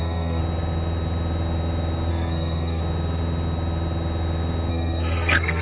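Piper Cherokee's engine and propeller droning steadily in the climb, heard inside the cockpit as an even low hum. Near the end a radio voice begins.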